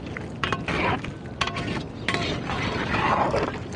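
A perforated metal ladle stirring chicken curry in a large metal pot: wet sloshing of the gravy, with several sharp clinks of the ladle against the pot.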